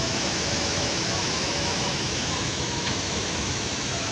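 Steady rushing noise of churning tsunami water surging around the boat.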